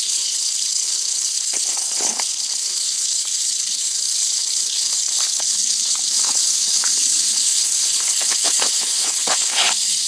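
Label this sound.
rattlesnake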